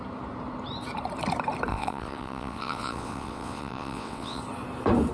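Glass bong water bubbling in short irregular pops about half a second in, then a single sharp knock near the end, over a steady low hum.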